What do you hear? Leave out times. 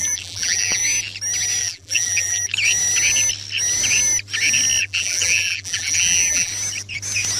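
Recorded chorus of edible-nest swiftlets twittering, a dense unbroken mass of high chirps and whistles. It is a 'night lullaby' track, the playback used inside swiftlet houses at night to keep the birds settled and roosting.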